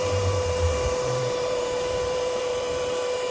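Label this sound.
3D printer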